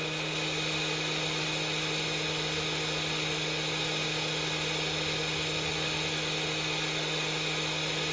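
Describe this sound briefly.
A small electric motor humming steadily, with a constant low tone and an even whir that do not change.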